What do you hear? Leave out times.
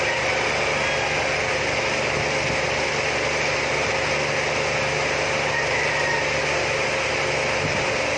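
A running fan's steady hum and hiss.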